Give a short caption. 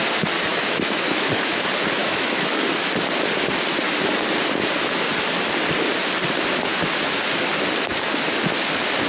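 Steady hiss of rain falling on the forest canopy and leaf litter, with a few faint drop ticks.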